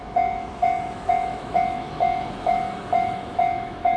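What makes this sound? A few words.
crossing bell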